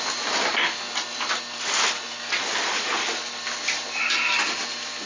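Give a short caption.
Clicks, knocks and rustling of a bag being packed and handled, over a steady electrical hum, with a few brief murmured words.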